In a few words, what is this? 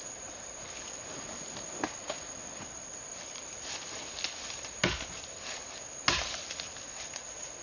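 tool strikes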